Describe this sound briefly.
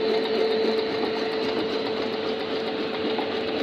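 Singer C5605 computerized sewing machine running at an even speed, its needle stitching a wide pattern stitch through fabric: a steady motor hum with a constant pitched whine.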